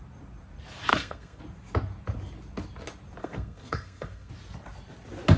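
Plastic car door trim panel being lifted off the door: light handling knocks and rustles, with a few sharper clicks about a second in, at two seconds and the loudest near the end.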